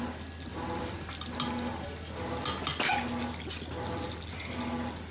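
Metal spoon stirring instant ramen noodles in broth in a bowl, clinking against the bowl's side now and then, with a quick run of three clinks about three seconds in.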